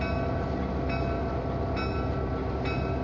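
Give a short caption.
EMD GP9 diesel-electric locomotive under way at low speed. Its 16-cylinder 567 diesel engine drones steadily under the rumble of the wheels on the rails, heard from the cab doorway.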